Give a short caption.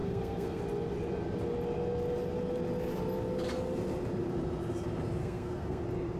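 Keihan electric train running on the line.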